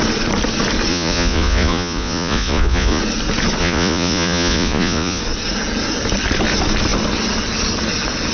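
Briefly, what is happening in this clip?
Mountain bike being ridden over damp dirt singletrack: steady tyre and wind noise with the bike rattling over the bumps and occasional sharp knocks.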